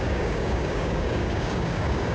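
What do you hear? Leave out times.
Freight train cars rolling past close by on a curve: a steady, loud rumble and clatter of steel wheels on rail, with high wheel squeal coming and going.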